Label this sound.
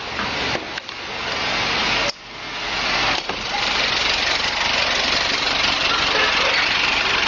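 truck engine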